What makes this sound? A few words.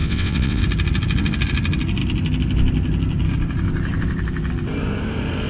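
ATV engine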